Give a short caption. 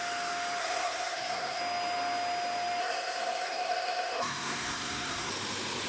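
Dyson Small Ball upright vacuum cleaner running steadily.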